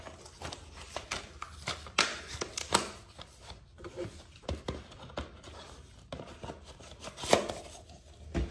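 Handling of a plastic DVD case and its paper insert: irregular clicks, taps and rustling, with a few sharper snaps.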